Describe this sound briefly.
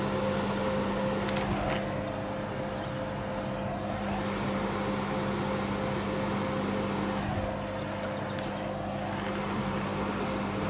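MÁV class 431 (V43) electric locomotive standing with its transformer and cooling fans running: a steady electrical hum with a constant low drone and a higher tone.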